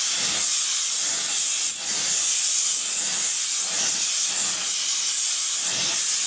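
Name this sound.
torch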